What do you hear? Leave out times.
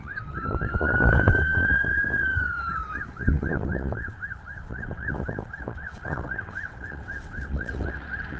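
Emergency vehicle sirens responding to a structure fire.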